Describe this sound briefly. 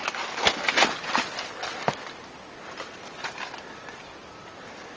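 Footsteps through dry fallen leaves.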